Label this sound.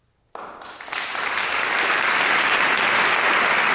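applause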